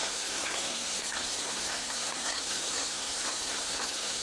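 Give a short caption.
Raw beef burger patty sizzling steadily on a hot, oiled cast-iron griddle, with small crackles and pops throughout.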